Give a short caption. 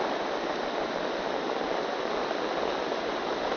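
Steady rushing of a swollen river in flood, muddy storm floodwater pouring past in an unbroken torrent.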